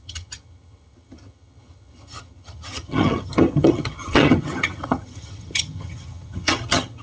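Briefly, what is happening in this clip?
A cardboard box being rubbed, scraped and slit open with a utility knife on a wooden table. The sound comes in several bursts of scraping and clicks with quiet gaps between them.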